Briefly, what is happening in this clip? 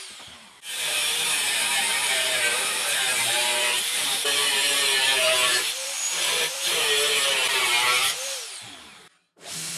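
An angle grinder with a cut-off disc cuts through a steel seed-drill disc.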